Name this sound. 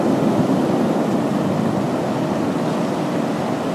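ocean waves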